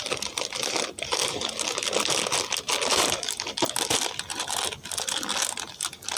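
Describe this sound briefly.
Gift wrap crinkling and rustling as wrapped presents are handled.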